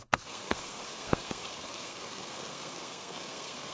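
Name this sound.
rain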